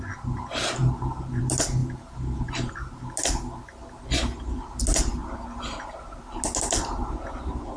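A computer mouse clicking about nine times, at irregular intervals of roughly a second, with two clicks close together near the end, over a faint low hum.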